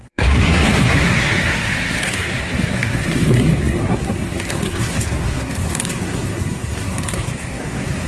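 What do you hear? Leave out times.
Wind noise on a phone's microphone while riding a bicycle along a roadside path.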